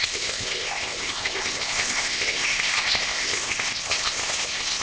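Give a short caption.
Hilsa belly pieces sizzling steadily in hot mustard oil in an aluminium kadai, with scattered small pops.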